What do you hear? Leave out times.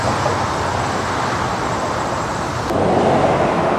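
Steady rush of road traffic on a multi-lane highway, cars passing without a break.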